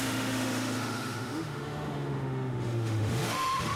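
Honda CBR sport motorcycle's engine running at a held, steady pitch as it rides past, then dropping as it pulls up, with a brief high tyre squeal near the end.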